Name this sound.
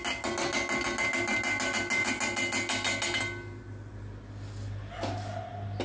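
ladle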